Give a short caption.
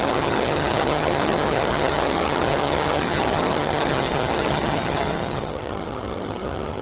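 Rushing water of river rapids, a steady loud wash with irregular low rumbles on the microphone.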